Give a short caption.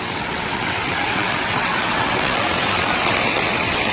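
River water rushing over rocks, a steady even hiss.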